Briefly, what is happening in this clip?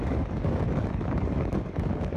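Loud, steady rush of wind buffeting a microphone held outside a fast-moving Gatimaan Express coach, mixed with the train's running noise on the track.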